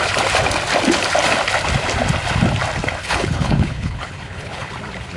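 Feet splashing and sloshing through shallow stream water as people wade quickly, in irregular surges that drop to a fainter wash of water about four seconds in.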